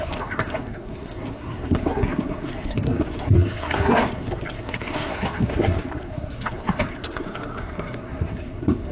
Kraljevica, Ostro, seeside
Little see cave. mic inside the cave.
recording setup: M/S technique (Sony ECM-MS907 stereo condenser mic. via Sony MD@44100KHZ 16Bit)